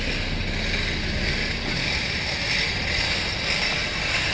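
Steady outdoor background noise: an even hiss with a low rumble underneath.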